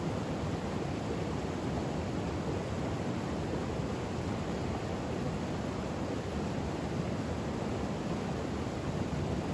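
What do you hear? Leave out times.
River water pouring over a low rocky cascade: a steady, unchanging rush of falling water.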